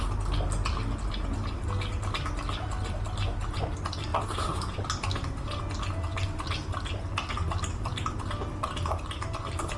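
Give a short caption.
French bulldog lapping liquid from a plastic cup, a rapid run of wet tongue slurps and clicks. A steady low rumble runs underneath.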